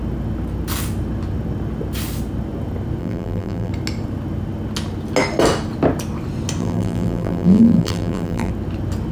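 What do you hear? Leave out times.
Close-up eating sounds: small mouth clicks and soft handling of crumbly scone.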